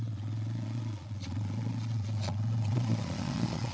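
ATV engine running steadily under light throttle while riding a dirt trail, with a few sharp clatters over the rough ground.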